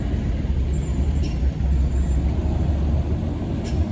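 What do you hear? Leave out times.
Road traffic of pickups, cars and diesel trucks passing slowly, with a steady low engine rumble.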